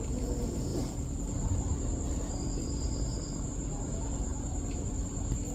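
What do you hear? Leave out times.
Insects trilling: a steady high trill throughout.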